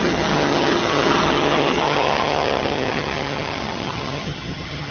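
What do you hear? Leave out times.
Surf washing over a shallow coral reef flat.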